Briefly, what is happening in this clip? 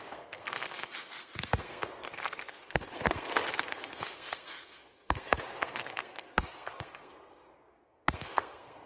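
Consumer aerial fireworks firing shot after shot.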